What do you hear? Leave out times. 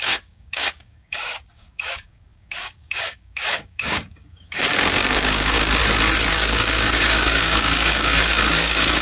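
Cordless impact wrench on the front control arm bolts.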